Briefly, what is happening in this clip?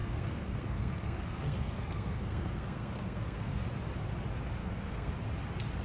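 Rain and hail falling steadily on concrete pavement during a hailstorm, with a few scattered sharp ticks.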